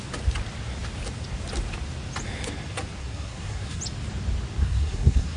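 Wind rumbling on the microphone, with a few faint clicks and a few faint bird chirps about three and a half seconds in.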